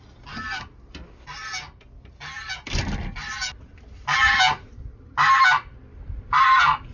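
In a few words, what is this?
goose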